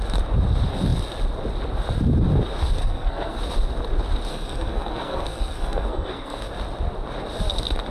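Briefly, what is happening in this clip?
Wind rumbling on the microphone, with the swish of dry weed stalks brushing against a walker's legs, louder in a few passes.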